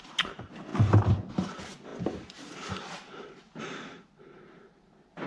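Gear oil pouring from a metal can into an open tractor-loader gearbox housing, in irregular glugs with a few knocks of the can.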